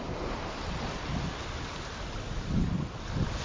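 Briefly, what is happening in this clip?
Sea waves washing onto a beach.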